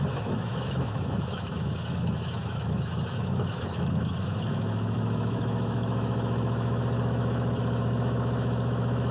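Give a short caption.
Cold-started 454 big-block Chevy V8 with a Holley carburetor and no choke, idling.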